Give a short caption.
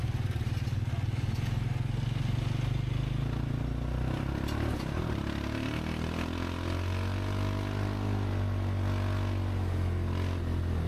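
A motor vehicle's engine running with a steady low rumble.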